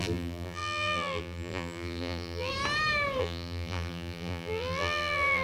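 A domestic cat meowing three times, about two seconds apart, each meow rising and then falling in pitch.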